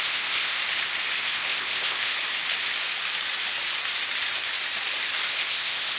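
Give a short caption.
Small waterfall splashing down over rock: a steady hiss of falling water.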